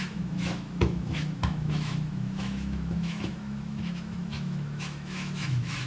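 A hand rolling a small piece of bread dough back and forth on a floured wooden board: quick repeated soft brushing strokes, about three a second. A steady low hum runs beneath.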